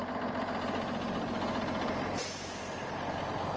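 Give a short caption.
Cummins 6.7 inline-six turbodiesel in a shuttle bus idling steadily.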